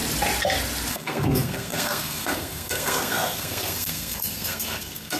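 Flat metal spatula stirring and scraping masala paste as it sizzles in a metal kadai, with a few sharp knocks of the spatula against the pan. This is the masala being fried down (kashaa).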